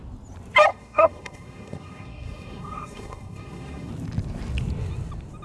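Beagle giving two short, sharp barks about half a second in, close together; otherwise only faint outdoor background.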